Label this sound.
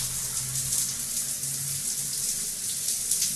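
shower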